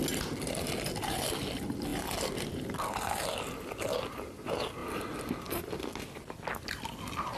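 Irregular crunching and biting sounds of someone eating, close and loud.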